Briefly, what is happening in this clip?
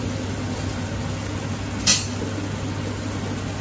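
Spiced onion sauce simmering and sizzling in a pan on a gas hob, a steady bubbling hiss.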